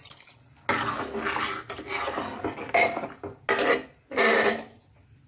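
Metal ladle stirring dal in an aluminium pressure cooker, scraping and clinking against the pot in a run of separate strokes, the loudest near the end.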